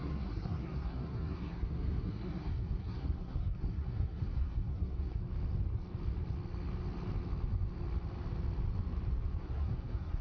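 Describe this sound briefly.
John Deere 7810 tractor's six-cylinder diesel engine running steadily under load, pulling a 6 m spring-tine cultivator.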